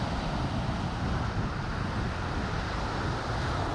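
Steady ocean surf washing in over rocks, with wind buffeting the microphone in a heavy low rumble.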